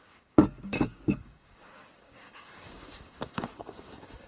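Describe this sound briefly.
A metal water bottle set down on a wooden table: a loud clunk with a brief metallic ring and a couple of quick knocks after it. Scattered lighter knocks and clicks follow.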